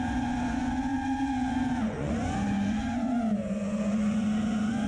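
5-inch FPV racing quadcopter's brushless motors and propellers (iFlight Xing 2207 1800KV on an ImpulseRC Apex) whining in flight, heard from the onboard camera. The pitch holds steady, dips sharply about two seconds in, then climbs back and keeps rising and falling with the throttle.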